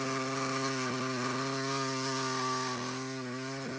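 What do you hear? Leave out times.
Pneumatic air saw with a blunt blade cutting through a rusty steel exhaust pipe, running with a steady buzz.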